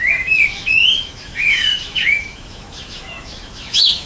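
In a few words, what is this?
rooster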